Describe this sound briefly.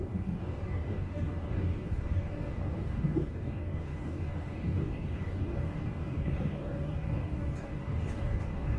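Hamburg U-Bahn DT4 metro train heard from inside the car while running along the track: a steady rumble of wheels on rail with a faint steady whine and an occasional click.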